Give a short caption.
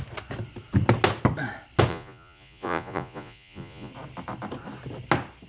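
Plastic interior door panel being pushed onto a car door by hand: a run of knocks and thunks as it is pressed home and its clips snap into place.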